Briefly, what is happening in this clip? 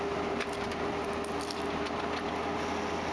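Mini excavator's diesel engine running steadily under hydraulic load while a screw-cone log splitter bores into a large log. The wood crackles and splinters continuously as the cone forces it apart.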